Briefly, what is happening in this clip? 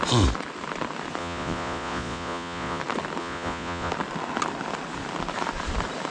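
Steady rain falling on a lake.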